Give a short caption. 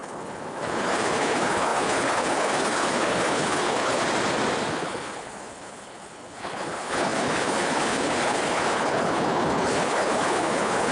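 Sea waves breaking on a beach.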